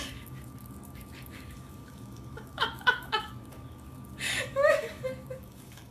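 Young kittens mewing: three short mews close together about three seconds in, then a longer, louder mew about a second later that falls in pitch.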